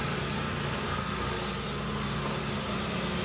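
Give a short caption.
A John Deere 225D LC excavator's Tier 3 Isuzu diesel running steadily under hydraulic load as the machine swings its boom.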